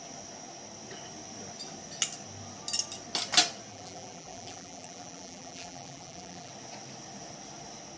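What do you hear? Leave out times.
Fork and spoon clinking and scraping against a copper crêpe pan on a tableside burner, in scattered groups of sharp clinks.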